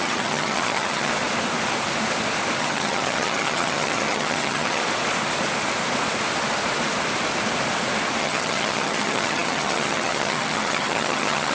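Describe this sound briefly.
Twin small waterfalls pouring side by side over rocks into a shallow pool: a steady rush and splash of falling water.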